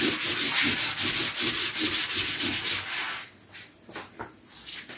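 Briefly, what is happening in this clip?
A cloth wiping chalk off a chalkboard in quick, rhythmic back-and-forth strokes.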